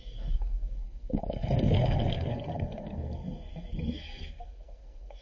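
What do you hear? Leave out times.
Scuba diver breathing through a regulator underwater.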